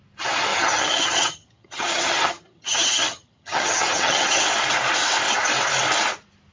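Aerosol cleaning spray hissing out of a can through a thin extension straw in four bursts, three short ones and then a long one of nearly three seconds, as the dirty axles and springs of a model locomotive chassis are sprayed clean.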